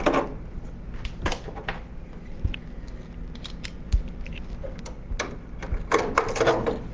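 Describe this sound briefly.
Hands handling wiring and fitting a small plastic-domed sensor module onto its aluminium bracket: cables rustling and rubbing.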